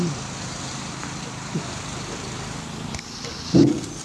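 Small petrol engine of a walk-behind apple-picking machine running steadily with a low hum. A short word is spoken near the end.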